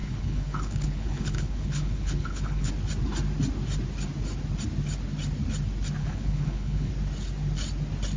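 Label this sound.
knife shaving hair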